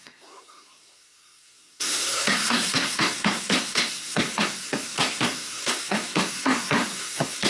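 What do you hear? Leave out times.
Hammer blows on a wooden table base.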